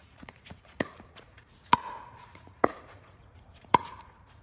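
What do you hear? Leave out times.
Pickleball rally.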